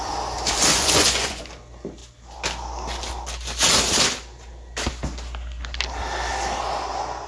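Disposable plastic shoe covers rustling and crinkling as they are pulled off work boots, with the loudest rustles about half a second in and again about three and a half seconds in, and a few scuffs and clicks in between.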